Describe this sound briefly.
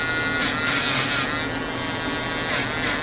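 Mant D1 battery-powered micro grinding pen running with a steady high whine, its bit grinding old spot-weld remnants off a phone battery's metal tab. Bursts of scratchy grinding come and go as the bit touches the metal, and the whine wavers under the load.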